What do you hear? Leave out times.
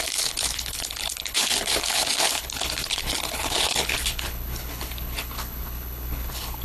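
Hands tearing open and crinkling the foil wrapper of a Panini Prime Signatures football card pack, in repeated crackling rustles.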